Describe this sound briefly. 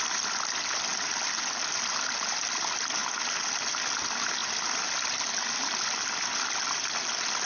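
Shallow water pouring and splashing over a muddy ledge into a small pool.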